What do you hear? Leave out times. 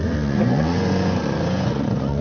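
Dirt bike engine revving up and down again and again as the bike is worked through thick mud, with people's voices over it.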